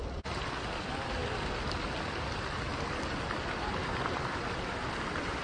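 Plaza fountain splashing: a steady hiss of water jets falling into a basin, over a low rumble. The sound drops out for an instant about half a second in.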